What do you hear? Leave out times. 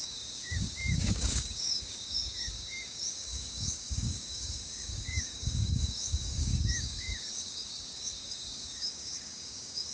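Outdoor ambience.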